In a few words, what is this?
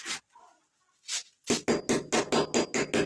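hammer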